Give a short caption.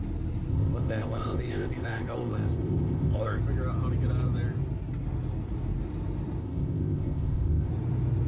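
Semi-truck diesel engine heard from inside the cab, pulling away and gathering speed.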